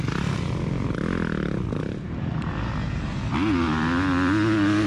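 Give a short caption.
Several dirt bike engines racing around a motocross course, revving up and falling back again and again as the riders work through the gears.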